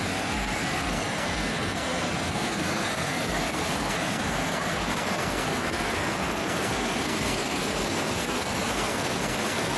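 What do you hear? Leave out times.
Rushing mountain creek: whitewater tumbling over rocks and fallen logs in a steady, unbroken rush.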